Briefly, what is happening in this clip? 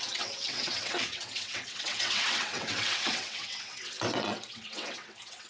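Water sloshing and splashing in a grease-clogged kitchen sink, with irregular knocks and clanks.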